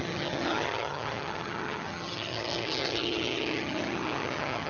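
A steady engine drone with a rushing noise that swells and fades around the middle, as of a vehicle passing at speed.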